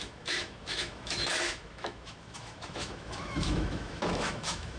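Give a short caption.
Hand work on motorcycle parts: an irregular run of sharp clicks and knocks with some rubbing and scraping.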